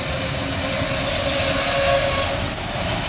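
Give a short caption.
A train running on rails with a steady rumble.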